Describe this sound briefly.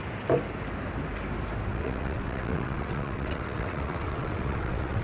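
Steady wash of canal water and wind on the microphone aboard a gondola, over a constant low rumble, with a few short faint calls.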